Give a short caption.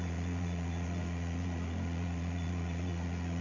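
Motorboat engine running steadily: a loud, constant low drone that holds one pitch.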